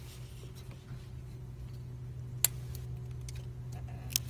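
A plastic engine-bay wiring connector being worked by hand gives two sharp clicks, a loud one about two and a half seconds in and a softer one near the end. A steady low hum runs underneath.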